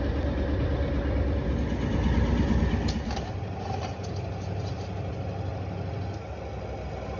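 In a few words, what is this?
rolling machine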